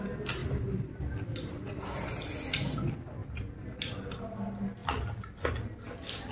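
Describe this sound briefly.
Eating sounds: chopsticks clicking against a metal tray and bowls, scattered light taps, and chewing.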